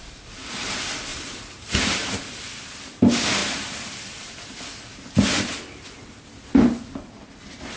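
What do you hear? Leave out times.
Plastic shredder bin and cutting head being handled, with several sharp plastic knocks and swells of rustling from the cross-cut paper shreds shifting inside the bin as it is tilted.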